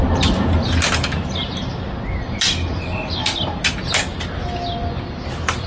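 Scattered sharp plastic clicks and clacks from a LEGO brick-built Winchester 1887 lever-action toy gun as it is handled and swung round, about eight in all, the loudest a single clack about two seconds in.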